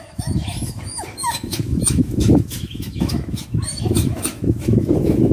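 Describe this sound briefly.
Dogs barking and yelping.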